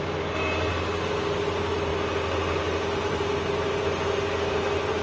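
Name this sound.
combine harvester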